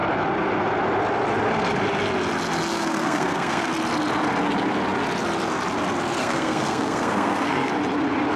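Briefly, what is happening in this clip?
Engines of a field of short-track racing pickup trucks running around the oval, several at once, their pitch rising and falling as the trucks pass.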